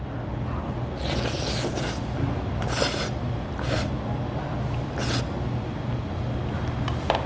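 A person slurping jajangmyeon noodles in black bean sauce, in several short slurps, over a steady low hum.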